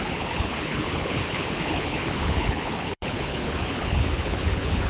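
Steady rushing noise with irregular low rumbles, cutting out for an instant a little after three seconds in.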